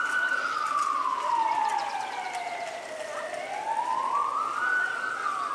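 Vehicle siren wailing: a slow rise to a high pitch, a brief hold, then a long fall, repeating about every four and a half seconds.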